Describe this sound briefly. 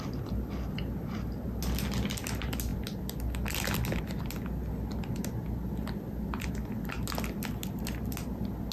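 Thin plastic bread wrapper crinkling as it is handled and turned over.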